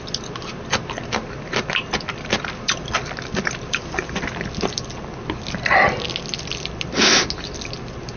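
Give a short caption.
Close-miked chewing of a pickle slice: soft, scattered small crunches and wet mouth clicks.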